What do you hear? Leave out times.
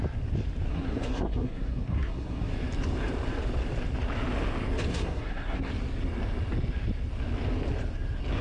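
Mountain bike riding fast down a dirt singletrack: wind rushing over the microphone, tyres rolling on gravelly dirt, and a few sharp knocks and rattles from the bike over bumps.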